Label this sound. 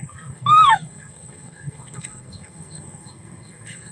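monkey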